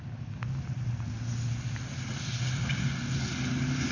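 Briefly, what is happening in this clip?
Pickup trucks driving across a railroad crossing on wet pavement: a low engine hum and the hiss of tyres on the wet road, building as they come through, with a few light clicks.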